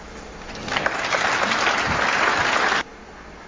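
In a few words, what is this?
applause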